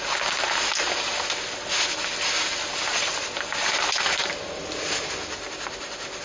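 Two flurries of rapid computer keyboard and mouse clicks over a soft hiss, the second and louder flurry about four seconds in.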